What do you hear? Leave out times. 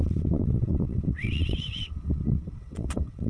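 Puppies whimpering and whining in short, high, pitched cries.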